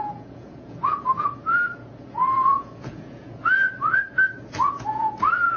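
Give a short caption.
A person whistling a tune in short phrases of single notes, many sliding up into pitch.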